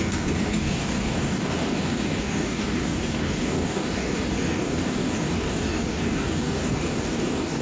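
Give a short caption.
Yanmar tracked rice combine harvester running, its diesel engine a steady low hum under the dense clatter of the working header and threshing machinery.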